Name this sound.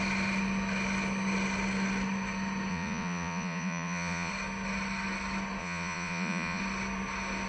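CNC milling machine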